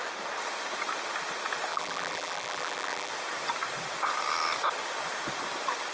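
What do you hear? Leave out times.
Underwater ambient noise: a steady hiss with scattered small clicks and knocks.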